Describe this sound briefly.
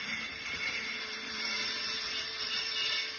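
DeWalt cordless compact circular saw cutting into a wooden floor.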